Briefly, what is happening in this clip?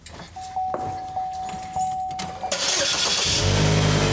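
A thump.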